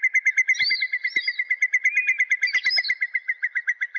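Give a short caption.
Recorded lure call of the gajahan, a curlew.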